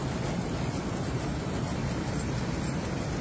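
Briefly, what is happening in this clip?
Jute sack-mill machinery running.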